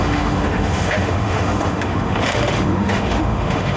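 Steady low hum of an idling engine, with a few faint clicks and knocks as the planter's parallel-link arm is rocked to check its play, which is slight.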